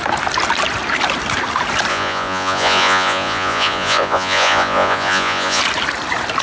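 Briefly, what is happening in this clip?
Shallow creek water running over rocks and through a gold pan set in the current, with scattered small splashes.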